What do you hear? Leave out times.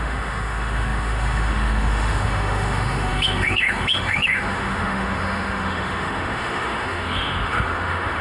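Red-whiskered bulbul singing.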